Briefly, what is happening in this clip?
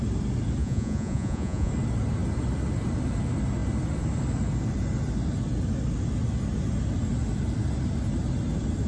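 Cabin noise inside a Cessna 208 Caravan in flight: its Pratt & Whitney Canada PT6A turboprop engine and propeller run steadily as a loud, low, even drone, with a thin steady whine above it.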